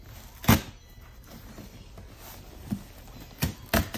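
Hands tapping and handling a cardboard shipping box: a sharp knock under a second in, then three quick knocks close together near the end.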